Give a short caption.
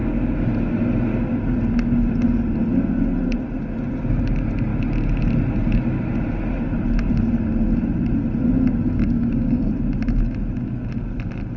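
Vauxhall Astra VXR's turbocharged 2.0-litre four-cylinder engine driven hard at track speed, its pitch rising and falling as it accelerates and changes gear, over steady road and tyre rumble, heard inside the cabin.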